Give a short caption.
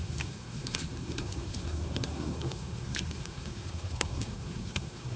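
Octopus and rice cakes in red sauce sizzling in a pan over a wood fire, with scattered sharp clicks from stirring tongs and the fire, over a steady low rumble.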